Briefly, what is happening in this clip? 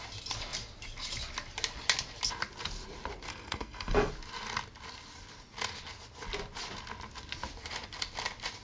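Hands winding thin insulated solid wire around a plastic pipe to form a coil: rustling and light clicking of the wire and tape.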